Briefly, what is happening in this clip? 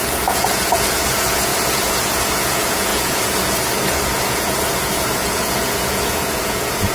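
Chicken frying in oil in a stainless steel pan: a steady sizzle.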